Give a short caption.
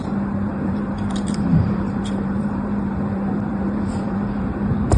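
A needle scoring fine crosshatch lines into a bar of soap, giving light scratches and scattered sharp ticks over a steady background hiss and low hum.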